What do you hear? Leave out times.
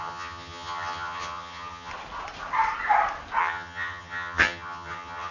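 Thirteen-day-old Shih Tzu puppies squeaking and whimpering while they nurse.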